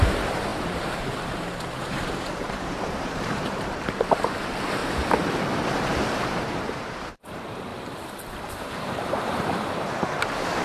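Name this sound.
ocean waves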